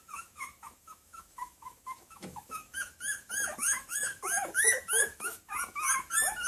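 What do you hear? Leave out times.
A litter of 12-day-old puppies whimpering and squeaking.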